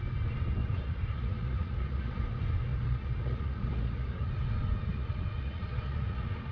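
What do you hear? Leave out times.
Steady low rumble of wind over a bicycle-mounted camera's microphone while riding along a paved road.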